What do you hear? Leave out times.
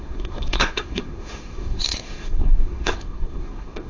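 Small clicks and taps of a turn-signal lens and its metal trim ring being handled and seated in a chrome bumper, its screws threaded in by hand.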